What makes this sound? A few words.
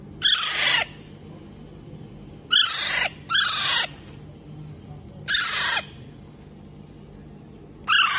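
parakeet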